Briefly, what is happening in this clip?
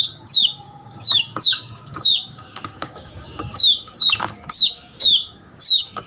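Red junglefowl chick peeping in distress.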